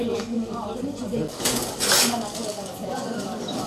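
Indistinct voices murmuring in a small room, no words clear, with a short burst of hissing noise about halfway through.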